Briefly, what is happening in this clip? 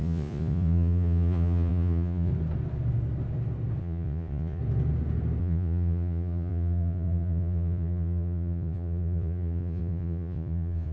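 Cabin noise of SF Muni bus 8753 on the move: engine and drivetrain running with a low rumble and a faint whine that rises and falls in pitch as the bus speeds up and slows.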